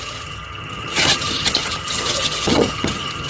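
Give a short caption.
Clear plastic wrap and bubble wrap being handled, cut and torn off a small boxed package: an irregular run of crinkling, crackling and ripping.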